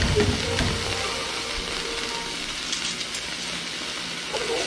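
Slices of beef sizzling in a frying pan: a steady hiss with a few faint crackles.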